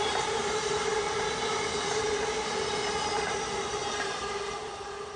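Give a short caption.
Amtrak Northeast Regional passenger cars rolling past at restricted speed, with a steady hum and the occasional click of wheels over rail joints.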